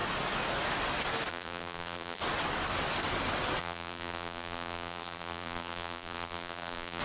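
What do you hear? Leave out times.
Steady rain, with many small, sharp drop ticks scattered through it.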